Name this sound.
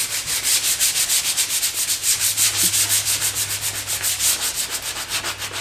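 sandpaper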